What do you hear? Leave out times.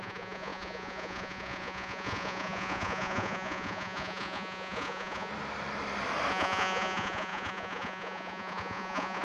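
Road traffic: cars passing one after another, each swelling and fading as it goes by, about six passes.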